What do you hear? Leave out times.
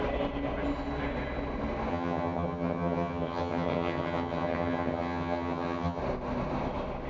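Car interior driving noise: a steady low rumble of tyres on the road with the engine humming, its pitch wavering slightly with speed.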